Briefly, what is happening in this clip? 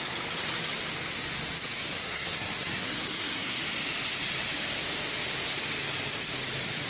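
Steady road traffic noise.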